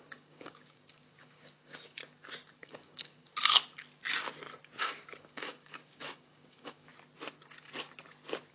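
Close-miked mouth sounds of a person eating: irregular chewing with sharp crunchy bites, the loudest about three and a half seconds in.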